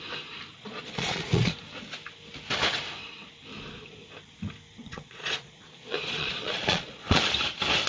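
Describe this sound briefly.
Eating fresh orange segments close to the microphone: irregular biting and chewing clicks.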